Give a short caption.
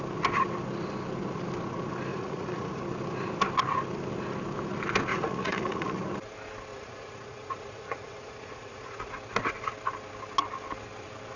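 Kitchen knife cutting vegetables on a plastic cutting board: irregular sharp taps of the blade striking the board.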